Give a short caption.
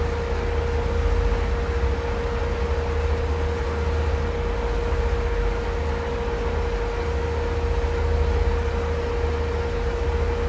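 Steady background noise.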